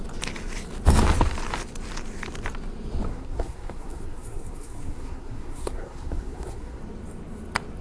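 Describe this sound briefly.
Hands crushing and squeezing crumbly reformed gym chalk, powder and broken chunks, making dense crunching and crackling.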